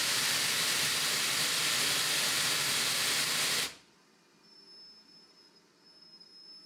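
Steam hissing loudly as it blows out from beside the cylinder of a Great Western tank engine, from what look like its open cylinder drain cocks. The hiss cuts off suddenly about three and a half seconds in, leaving only quiet with faint high thin tones.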